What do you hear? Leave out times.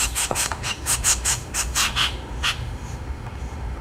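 Nestling finch chicks giving thin, high-pitched begging calls as they are hand-fed.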